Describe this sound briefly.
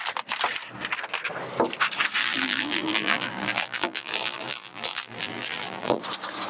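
Clear plastic film liner crinkling and crackling as it is peeled back while an application tool presses transfer film flat onto window glass: a continuous run of small crackles and clicks.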